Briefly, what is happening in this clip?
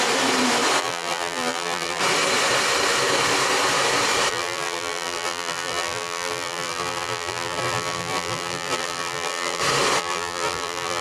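Handheld hair dryer blowing steadily on a freshly bathed dog's wet fur.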